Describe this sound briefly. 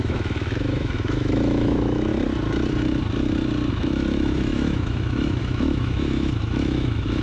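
KTM 350 XC-F dirt bike's single-cylinder four-stroke engine running continuously while riding single track, its note rising and falling with the throttle, with scattered short knocks and rattles.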